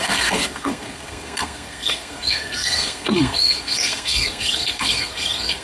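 A songbird singing a run of quick, downslurred whistled notes, several a second, starting about one and a half seconds in. A few short clicks come near the start.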